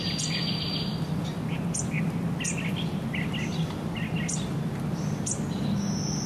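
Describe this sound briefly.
Birdsong.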